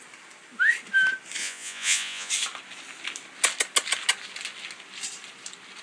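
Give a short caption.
Saint Bernard puppies eating together from a bowl: a run of short clicks, crunches and smacks from their feeding.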